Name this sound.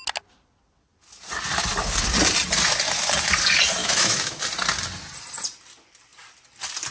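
baking tray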